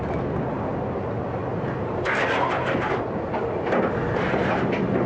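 A vehicle running steadily with a low rumble, with two spells of hissing noise about one and a half and three and a half seconds in.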